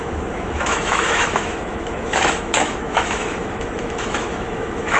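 Scattered light clicks and scrapes of fried shrimp being picked up and set onto a paper plate, a few sharp taps among them, over a faint steady hum.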